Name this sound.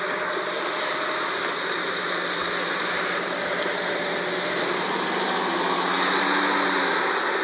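vehicle engine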